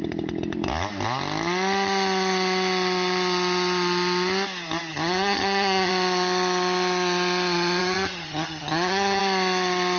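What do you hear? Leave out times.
Husqvarna 281XP two-stroke chainsaw ripping lengthwise along a log to saw planks.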